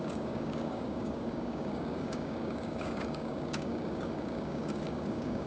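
Steady low mechanical hum of machinery or engines, with a few faint clicks.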